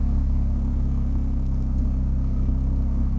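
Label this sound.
motorcycle engine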